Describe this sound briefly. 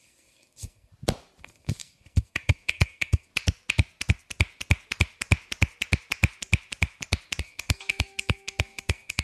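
Percussive head massage by a barber.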